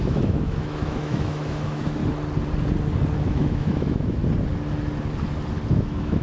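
A banner-towing light plane's propeller engine running steadily overhead, under wind buffeting the microphone and surf washing against the rocks.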